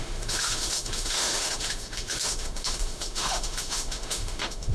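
Trading card pack wrapper crinkling and rustling, with many small crackles, as the pack is torn open and the wrapper pulled off the cards.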